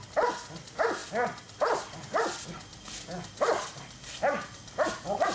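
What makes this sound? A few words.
dog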